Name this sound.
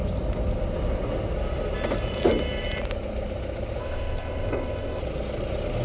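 road traffic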